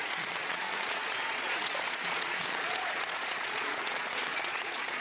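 Large audience applauding steadily, a dense mass of hand claps with some voices mixed in.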